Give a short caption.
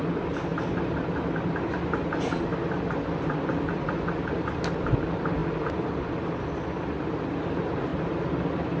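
Steady low mechanical hum.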